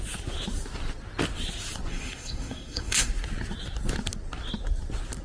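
Footsteps on a dirt road, about two a second, with faint birds chirping in the background. One sharp, loud click a little over three seconds in.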